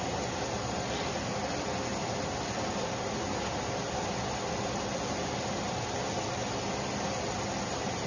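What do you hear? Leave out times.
Steady hiss of diced tomatoes, onion and garlic sizzling gently in oil in a stainless steel pan.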